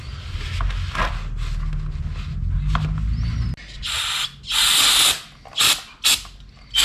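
Aerosol spray can hissing onto a plastic scooter oil tank to clean it before repair: two longer blasts about three and a half seconds in, then a string of short spurts. Before the spraying there is low handling noise of the tank being turned over.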